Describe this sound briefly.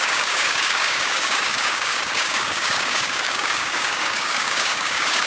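Heavy, steady wind rush buffeting the microphone of a camera on a sport motorcycle at full speed (about 130–140 km/h), burying the engine.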